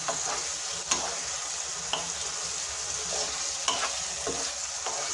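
Thick paneer masala gravy sizzling in a nonstick pan while a spatula stirs it, with a few light scrapes of the spatula against the pan.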